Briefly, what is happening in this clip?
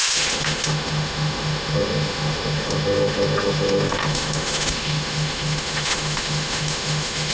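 A steady low hum, with scattered light clicks, crinkles and scrapes from handling baking paper and a PVC-pipe squeegee over a wet epoxy fibreglass and carbon-fibre fin layup.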